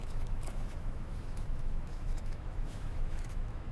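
Curtain fabric swatches in a sample catalogue being handled and turned over, giving scattered soft rustles and light clicks, over a steady low hum.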